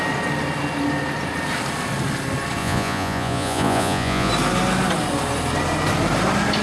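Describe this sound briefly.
Volvo FL side-loader garbage truck's diesel engine revving up and falling back again and again as the truck works along the street, with a few short sharp hisses from the air brakes.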